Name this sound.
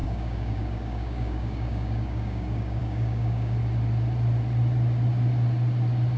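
airliner cabin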